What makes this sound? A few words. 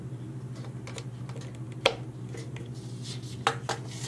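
tape measure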